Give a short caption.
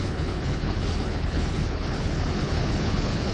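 Steady road noise inside a car's cabin at highway speed: a low rumble of tyres and engine.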